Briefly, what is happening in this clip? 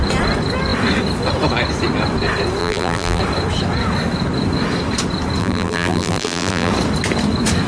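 Sharp knocks of rattan swords striking shields and armour in armoured combat.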